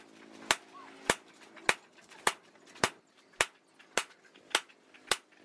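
Hammer blows struck on a wedge-shaped top tool held against a red-hot machete blank on an anvil: twelve sharp metal strikes at an even pace, a little under two a second, as the blade is forged.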